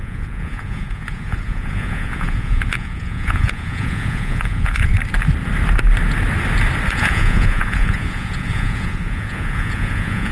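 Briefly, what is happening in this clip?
Skis hissing through powder snow on a descent.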